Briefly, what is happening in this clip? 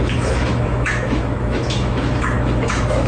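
Two people chewing pieces of crisp, juicy Korean melon (chamoe), with scattered wet crunches and lip smacks, over a steady low hum.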